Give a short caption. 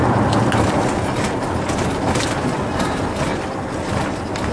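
Taxi cabin noise while driving through city traffic: a steady engine and road hum with a few sharp clicks.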